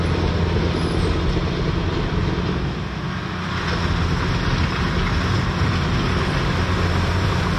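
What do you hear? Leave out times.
Caterpillar D4 bulldozer's diesel engine running steadily under load as the dozer pushes dirt and gravel to grade a soft road.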